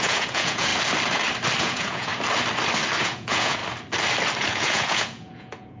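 Aluminium foil crinkling and crackling as it is pressed and crimped down over a pan, stopping suddenly about five and a half seconds in.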